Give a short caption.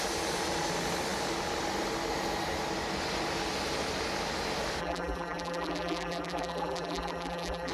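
Freight train of log-laden open wagons rolling past behind an LE5100 electric locomotive.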